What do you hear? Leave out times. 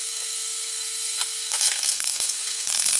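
Pulse MIG welder laying a bead on a steel bracket.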